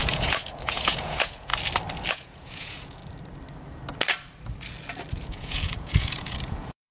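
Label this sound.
gunshot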